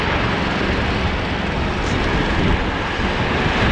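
Motorboat engine running steadily, a low hum under a constant hiss.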